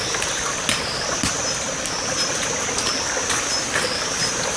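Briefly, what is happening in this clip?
Insects calling.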